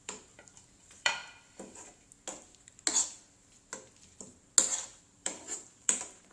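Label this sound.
stirring spoon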